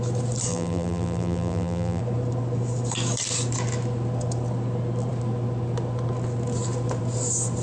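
Paper washi tape being unrolled and pressed down along a planner page, over a steady low hum: a faint tap about half a second in, then a short burst of crisp crackling handling noise about three and a half seconds in.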